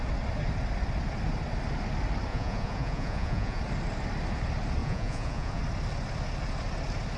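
Tow truck's engine idling steadily, a constant low rumble.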